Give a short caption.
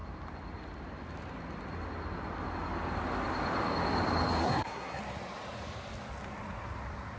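Road traffic passing.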